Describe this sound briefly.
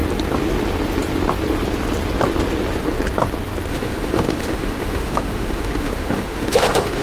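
Steady rain falling.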